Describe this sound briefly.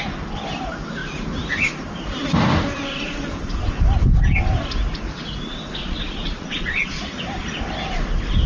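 Small wild birds chirping and calling.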